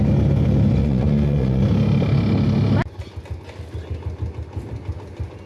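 Motorcycle rickshaw's small engine running loudly under a passenger in the rear seat, with road noise. It cuts off suddenly about halfway, leaving a quieter, low, uneven engine idle.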